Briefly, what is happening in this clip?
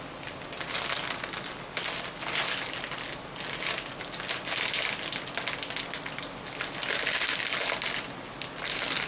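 Clear plastic bag crinkling in irregular bursts as it is handled and squeezed around a foam donut squishy.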